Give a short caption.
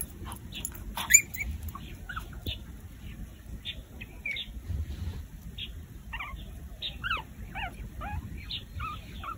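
Small Pomeranian puppies whimpering and squeaking.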